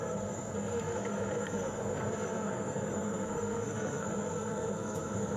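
A steady mechanical hum and hiss with a thin high whine, unchanging in level.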